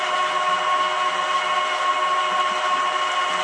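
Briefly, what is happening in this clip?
Homemade screw oil press running steadily while pressing sunflower seeds: an even mechanical whine with several steady high tones.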